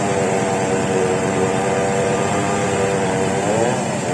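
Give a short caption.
Chainsaw cutting lengthwise into a very large merbau log. The engine runs steadily.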